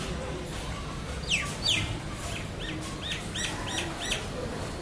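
Common myna calling: three sharp, downward-sliding whistles, the loudest about one and a half seconds in, then a quick run of about six short, high arched notes.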